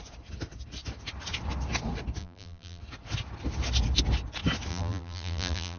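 Self-adhesive vinyl mask being peeled off a carved oak sign and crumpled in the hand: irregular crackly rustling with quick ticks, and a few dull bumps of handling.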